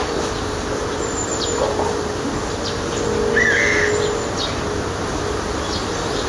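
Chinese bamboo partridge calling in the distance, one short call about three and a half seconds in, with small birds giving brief high chirps. A faint steady hum runs underneath.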